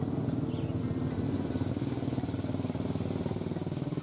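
An engine running steadily at idle, with a fast, even pulse.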